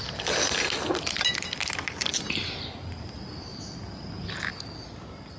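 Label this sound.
crayfish shell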